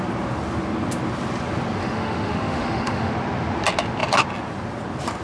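Steady hum of an indoor range's air handling, with a few light metallic clicks and clinks of rifle and cartridge handling: one about a second in and a quick cluster around four seconds in.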